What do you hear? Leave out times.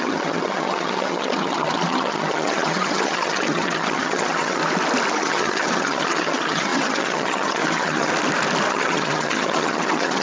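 River water running with a steady, even rush.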